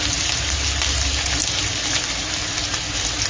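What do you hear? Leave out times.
Chopped onion and garlic sautéing in oil in a frying pan: a steady sizzling hiss with scattered sharp pops and crackles.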